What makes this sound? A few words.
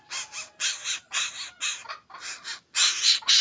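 coucal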